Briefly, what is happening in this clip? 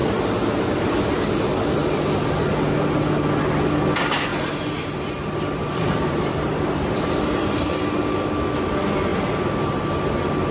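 Aluminium extrusion press line running.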